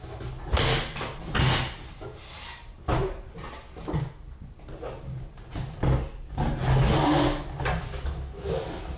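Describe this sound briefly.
A new window unit knocking, bumping and scraping against the opening's wood framing and metal flashing as it is worked into the rough opening.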